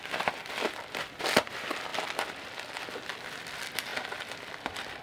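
Plastic bubble wrap rustling and crinkling as it is handled and pulled out of a box, with many small sharp crackles; one louder crackle about one and a half seconds in.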